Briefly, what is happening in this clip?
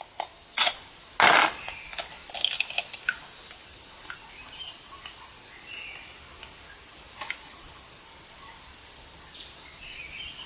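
Eggs being cracked and separated by hand: sharp taps and clicks of eggshells knocked against a bowl rim and shells set down on a china plate, about nine in all, spread out with pauses between. Under them, a steady pulsing chorus of insects.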